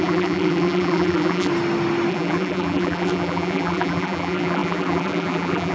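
Steady mechanical hum: one constant droning tone over an even wash of noise, with two faint short ticks early in the sound.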